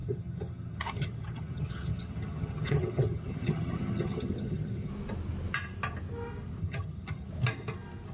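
Metal hand tools and engine parts clinking and knocking as they are handled, with a handful of sharp, irregularly spaced strikes over a low steady hum.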